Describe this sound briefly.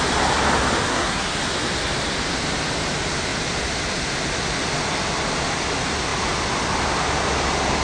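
River water pouring over a weir, a steady rushing.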